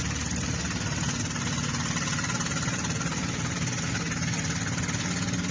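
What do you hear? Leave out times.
Boat engine running steadily: an even low hum with some hiss.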